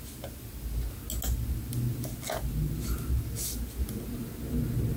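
A few faint clicks from a computer mouse while the web page is scrolled. A quick pair comes about one and a half seconds in, another a second later, and a softer one after that.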